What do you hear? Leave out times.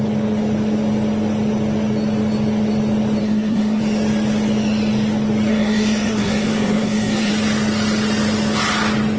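A steady machine hum with one strong low tone, like an air conditioner or equipment fan running.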